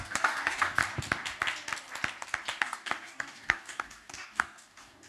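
Applause from a small congregation, many hands clapping. The clapping gets sparser and dies away near the end.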